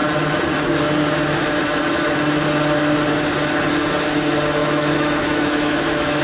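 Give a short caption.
Hakone Tozan Railway Moha 1-class electric car Moha 107 running on the line, heard from inside the car: the steady hum and whine of its nose-suspended (tsurikake) traction motors and gearing over wheel and track rumble. Several tones in the whine drift slowly in pitch.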